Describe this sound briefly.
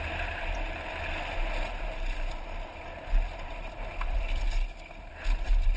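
A Giant downhill mountain bike ridden fast down a dirt and gravel trail, tyres rolling over loose ground with rushing wind noise on a helmet-mounted microphone.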